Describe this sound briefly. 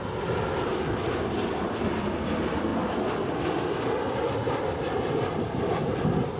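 Ryanair Boeing 737-800's CFM56-7B jet engines on landing approach: a steady rumble and hiss with a faint whining tone that drops slowly in pitch as the jet goes by.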